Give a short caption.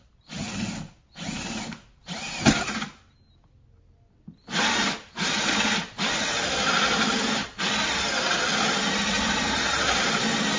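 Electric drill turning a hole saw that cuts into the wall of a PVC pipe. It starts with several short trigger bursts.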